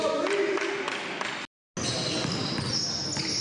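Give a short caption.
Live sound of a basketball game in a gymnasium: the ball bouncing on the hardwood court amid players' voices, echoing in the hall.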